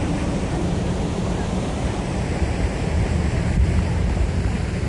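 Wind buffeting the camera's microphone: a steady rushing noise with a fluttering low rumble underneath.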